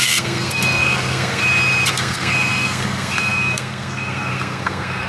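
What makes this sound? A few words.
reversing alarm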